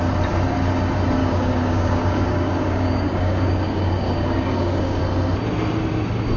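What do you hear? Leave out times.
Heavy diesel construction machinery running steadily: a Volvo crawler excavator's engine and hydraulics as it digs and loads a dump truck.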